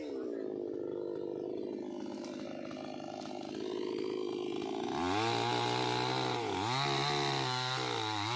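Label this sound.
chainsaw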